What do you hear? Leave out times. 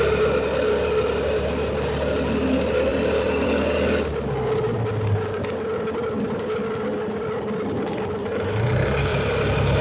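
Small engine of a motorized bicycle running under way.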